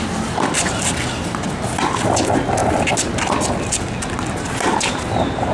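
Tennis rally on an outdoor hard court: sharp pops of racket strikes and ball bounces, a hard strike about every second and a half, with lighter taps between.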